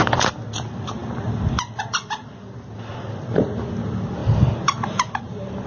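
Several short, high squeaks in small clusters, mixed with the rustle and knock of plush toys being handled on a carpet.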